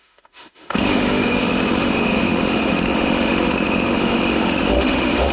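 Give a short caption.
Husqvarna 353 two-stroke chainsaw.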